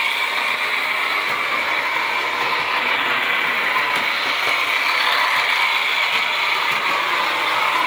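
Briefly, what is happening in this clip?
Carlisle & Finch #18 electric trolley, an early 1900s 2-inch gauge toy run on DC, running around its track: a steady mechanical whir of its motor and gearing with its wheels on the steel rails.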